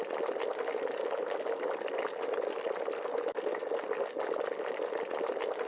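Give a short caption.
Water boiling hard: a steady, dense bubbling full of small pops and gurgles.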